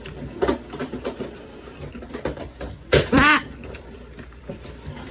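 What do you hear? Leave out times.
Close-up eating noises from a bowl of black bean noodles: scattered small clicks and taps of utensils and mouth sounds.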